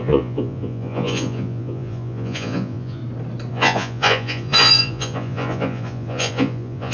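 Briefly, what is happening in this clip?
Hand tool clicking and clinking against metal as a scooter's swing-arm bolts are tightened: scattered light clicks.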